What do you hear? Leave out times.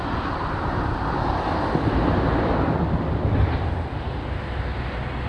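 Diesel engines of heavy mine equipment: a Caterpillar 16H motor grader working toward the listener.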